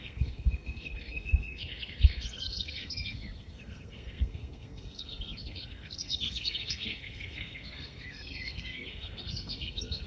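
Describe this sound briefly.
Several songbirds singing at once in an early-morning chorus, faint chirps and trills overlapping and going on throughout, with a low rumble now and then underneath.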